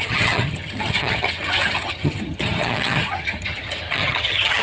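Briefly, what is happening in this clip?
A long-handled landing net scooping fish out of a boat's water-filled fish hold: irregular splashes and sloshing water with scattered knocks.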